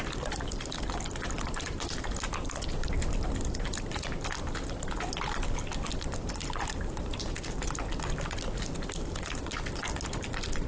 there are a few meters of non frozen water under the bridge
Griūtys, Lithuania, 1 March 2019, 15:30